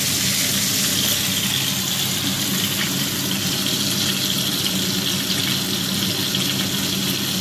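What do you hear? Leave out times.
Whitebait-and-egg fritters frying in oil in a non-stick pan, giving a steady, even sizzle.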